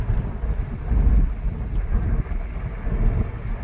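Hindustan Contessa 1.8 saloon cruising at highway speed: steady wind rush and low road and engine rumble, with gusty wind buffeting the microphone.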